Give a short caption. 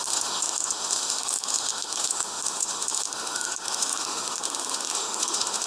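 Hawfinch husking sunflower seeds on a feeder tray: a steady patter of small clicks and cracks from its heavy bill working the shells, with a few louder cracks.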